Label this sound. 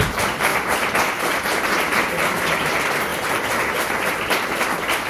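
applause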